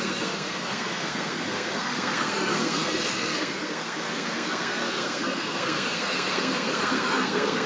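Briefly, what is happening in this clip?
Background road traffic: motor vehicles running past.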